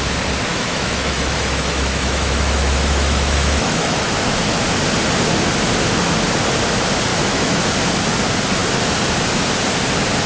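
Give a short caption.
River in flood rushing through rapids: a steady, unbroken hiss of churning whitewater.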